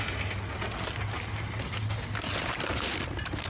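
Groceries being handled in a shopping cart: a burst of rustling with a few sharp clicks about two and a half seconds in, over a steady low hum.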